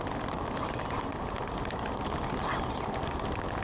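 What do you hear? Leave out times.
Rain falling on a fishing shelter's canopy: a steady hiss with many irregular, sharp drop taps.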